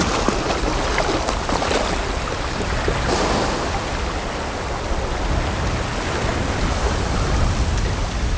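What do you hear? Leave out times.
Small surf washing up a sandy beach at the water's edge, with wind rumbling on the microphone.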